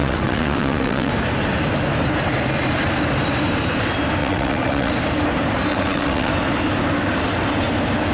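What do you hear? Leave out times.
Double-stack intermodal container freight train rolling past at speed: a steady, loud rolling noise of the cars' steel wheels on the rails.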